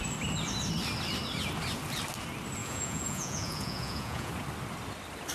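Birds singing: a high series of quick notes falling in steps, heard twice, over a steady low rumble of noise, with a sharp click about halfway through.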